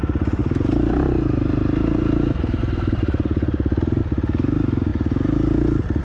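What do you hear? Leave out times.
Engine of an off-road race machine being ridden hard, revving up and down over and over, with frequent short knocks and rattles from the rough trail.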